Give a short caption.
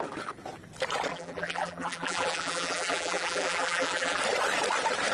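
Hands washing a plastic toy in a basin of soapy water.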